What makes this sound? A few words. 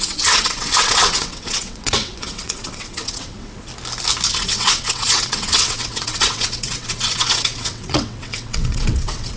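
card pack wrapper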